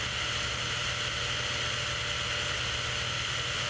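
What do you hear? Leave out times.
Steady drone of a small aircraft's engine and propeller, heard from a camera on board. The pitch stays even throughout.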